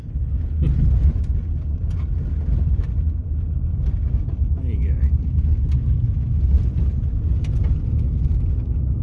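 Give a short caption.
Steady low rumble inside a car cabin as it drives over a rough dirt track, with strong wind buffeting the car and occasional knocks from the bumps.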